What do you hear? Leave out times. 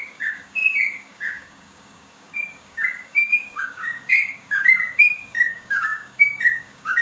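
A caged yellow-vented bulbul (trucukan) singing in long runs of quick, rising and falling whistled notes.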